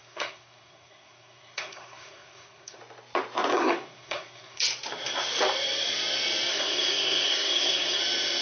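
Metal clinks and knocks as a steel chain sprocket is handled and taken off a washing machine motor's shaft. About halfway through, the washing machine motor starts with a sharp click, rises in pitch as it spins up, and then runs steadily with a whine and hiss.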